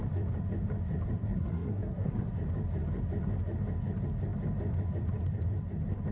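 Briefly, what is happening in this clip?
Model garden-railway train's motor and gears running steadily along the track, heard up close from on board: a continuous low rumble with a faint steady whine over it.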